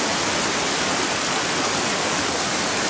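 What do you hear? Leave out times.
River rapids rushing.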